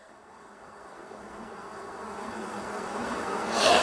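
Honeybees of a calm colony humming steadily around an open hive while a frame of bees is held up, under a rushing noise that grows steadily louder.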